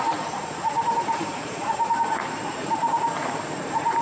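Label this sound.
insect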